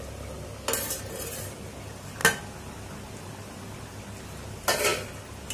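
Steel lid and flat steel spatula clanking and scraping against a steel kadai as the lid comes off and the mutton curry is stirred. There are three sharp metal clanks, the loudest about two seconds in. The curry sizzles softly on the gas flame underneath.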